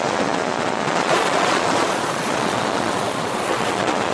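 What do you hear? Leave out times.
Baltic Sea surf washing on the shore, mixed with wind.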